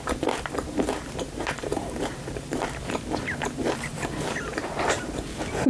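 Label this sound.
chewing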